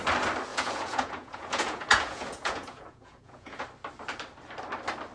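Rustling and crackling of a large paper wall map being handled and folded, with a few sharp knocks, the sharpest about two seconds in.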